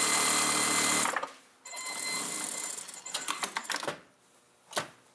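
Industrial lockstitch sewing machine stitching a seam at speed in two runs with a short stop between them, then a single sharp click near the end.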